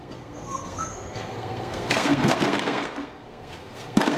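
Plastic rattle jug clattering in two bursts, the second starting with a sharp hit about four seconds in. It is a startle test of a Malinois puppy's nerve. A few brief high squeaks come about a second in.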